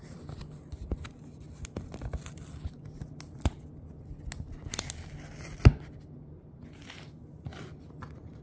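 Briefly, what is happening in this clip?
Seal tabs being picked at and torn off the edge of a cardboard smartphone box by fingernails: scattered scratching, small clicks and short tearing sounds.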